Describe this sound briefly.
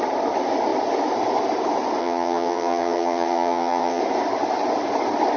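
Muddy rainwater runoff pouring from a small gully into a flooded ditch, a steady rushing and churning of water.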